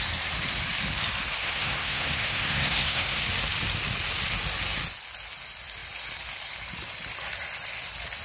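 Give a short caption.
Food sizzling and frying in a hot pan: a continuous hiss that drops and rises in sudden steps a few times.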